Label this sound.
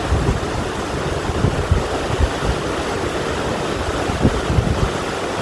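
waterfall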